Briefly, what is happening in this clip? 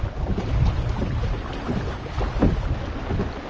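Kayak moving through water: water splashing and lapping at the hull over a steady wind rumble on the microphone, with a few short knocks or splashes.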